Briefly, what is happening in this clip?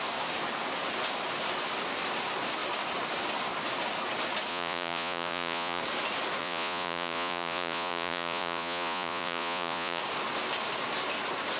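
Corrugated-board flexo printer slotter die-cutter folder-gluer running at production speed: a loud, steady, even mechanical din of the machine.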